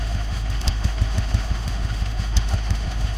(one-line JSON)
{"title": "Woodcote Steam Rally Oxford Rd, Reading, UK - Old Petrol Water Pump at Woodcote Steam Rally", "date": "2019-07-14 15:34:00", "description": "An old petrol-driven water pump. Sony M10 homemade primo array.", "latitude": "51.54", "longitude": "-1.07", "altitude": "156", "timezone": "Europe/London"}